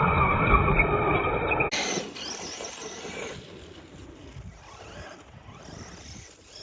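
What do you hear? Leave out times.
Traxxas E-Revo 2.0 RC monster truck's electric motor and drivetrain, on an 18-tooth pinion, whining as it accelerates and drives across loose sand and dirt, the pitch rising and falling with the throttle. The sound changes abruptly a few times.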